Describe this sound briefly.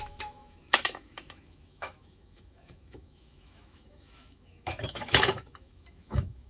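Hacksaw cutting through a 5 mm knitting needle clamped in a bench vise.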